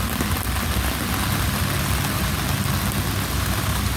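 Heavy rain pouring steadily on wet ground and plants, with no wind, as an even hiss.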